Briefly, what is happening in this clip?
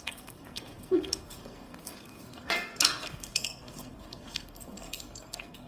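Eating by hand from stainless-steel plates: scattered irregular clinks and taps as fingers and metal rings knock and scrape against the plates, with chewing and mouth noises in between.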